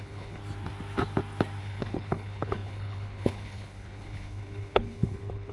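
A steady low hum with scattered light clicks and knocks, as from a phone being handled and moved about.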